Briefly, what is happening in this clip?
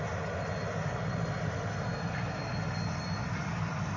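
Potato chips deep-frying in a large wok of hot oil: a steady sizzle and bubbling, under a louder, steady low rumble.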